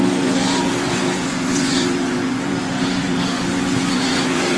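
A steady, even-pitched mechanical hum of a running motor.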